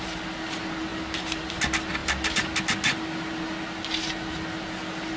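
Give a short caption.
Light scrapes and sharp clicks of a steel bayonet blade being hand-rubbed with a pad while clamped in a vise.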